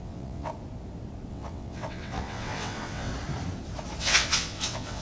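A clock ticking about once a second, then paper rustling and crinkling as loose sheets are gathered up, with a cluster of sharp crackles past the middle and another near the end.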